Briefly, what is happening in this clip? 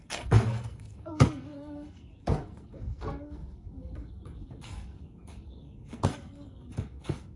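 Basketball bouncing on a concrete driveway: irregular single thuds with gaps between them.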